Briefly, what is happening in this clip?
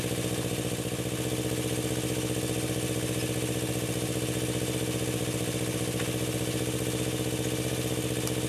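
Kawasaki Ninja 250 FI parallel-twin engine idling steadily at a cold fast idle of about 1,800 rpm, running again after a no-start caused by long disuse.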